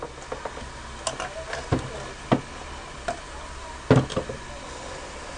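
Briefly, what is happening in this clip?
Hammer tapping a punch to seat the stator coil in a table fan's metal motor housing.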